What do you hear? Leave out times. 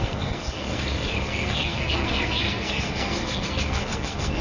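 Cloth rag rubbing and wiping the threads of brake caliper bolts to clean them before thread lock goes on: faint, irregular scrubbing.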